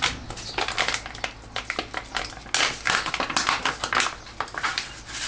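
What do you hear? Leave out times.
Oxygen-bleach powder shaken from a plastic pouch onto leather boots soaking in a basin of water.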